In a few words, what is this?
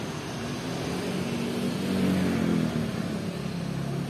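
engine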